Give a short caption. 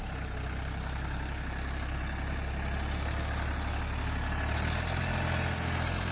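Diesel tractor engine running hard under load as its rear wheels spin in deep mud, the engine note rising and falling a few times.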